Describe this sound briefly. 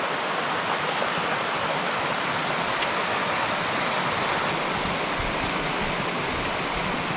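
Mountain stream rushing over rocks.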